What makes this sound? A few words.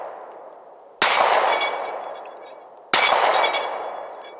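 gunshot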